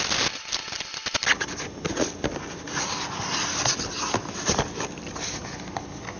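Plastic shrink-wrap crinkling and cardboard tearing and rustling as a small product box is unwrapped and opened, with many sharp crackles and clicks; it grows quieter near the end.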